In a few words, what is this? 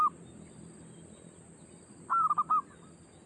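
zebra dove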